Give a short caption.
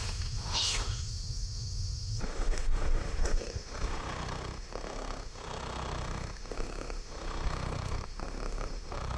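Orange tabby cat purring in a steady rhythm.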